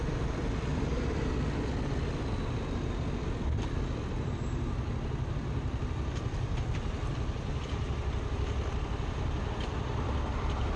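Yamaha FZ-07's parallel-twin engine idling steadily at a standstill, with traffic around it. A single short knock about three and a half seconds in.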